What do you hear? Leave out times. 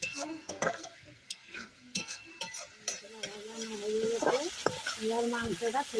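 Long metal spatula stirring and scraping masala in an aluminium pot over a wood fire, with repeated clinks against the pot.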